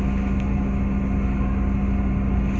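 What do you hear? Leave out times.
Running noise inside a JR 221 series electric train: a steady low rumble with a constant hum.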